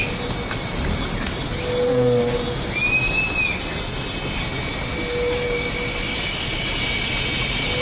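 Night swamp ambience: a steady high trilling of crickets, with a short low call recurring about every three seconds and an arching higher chirp twice.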